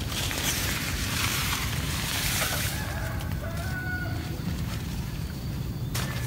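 Canvas tarp rustling and brushing through grass and weeds as it is pulled and spread out. A few faint short animal calls are heard about halfway through.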